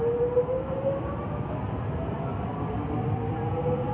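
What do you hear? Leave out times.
X'Trapolis electric train accelerating along an underground platform: its traction motors whine, rising steadily in pitch, over a steady rumble of the wheels on the rails.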